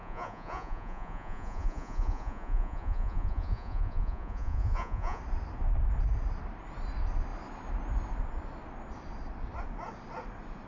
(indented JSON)
{
  "title": "Mountain blvd. Oakland",
  "date": "2010-03-16 04:24:00",
  "description": "Bear, Joey and Little Girl barking for who-knows-what reason. of course rooster Barney needs to be a part of it too",
  "latitude": "37.79",
  "longitude": "-122.18",
  "altitude": "99",
  "timezone": "US/Pacific"
}